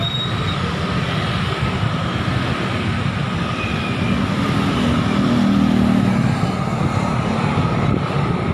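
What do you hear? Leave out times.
Roadside street traffic in a slow jam: cars, minibuses, trucks and many motorcycle engines running and passing close by. A thin steady whine sits under the traffic noise.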